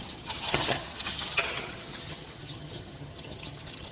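Plastic courier bag crinkling and rustling as it is handled, in several short bursts over the first second and a half, then fainter.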